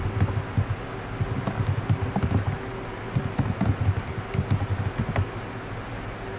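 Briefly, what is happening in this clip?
Typing on a computer keyboard.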